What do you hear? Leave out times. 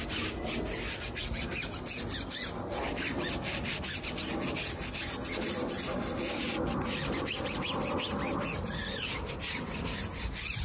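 A stiff brush scrubbing an alloy wheel with a rapid, uneven scratchy rubbing.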